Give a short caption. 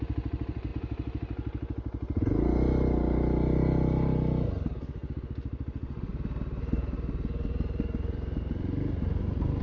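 Enduro motorcycle engine under way.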